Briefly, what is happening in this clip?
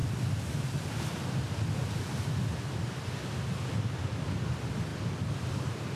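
Surf breaking and washing over a rock jetty, a steady rush of waves with wind rumbling on the microphone.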